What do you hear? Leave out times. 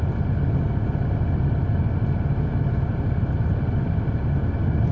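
Caterpillar C9 ACERT inline-six diesel of a 2004 Neoplan AN459 articulated bus, heard on board, running steadily.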